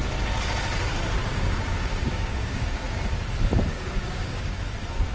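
Rainy street ambience: a steady wash of rain mixed with the low rumble of road traffic, with one short thump a little past halfway.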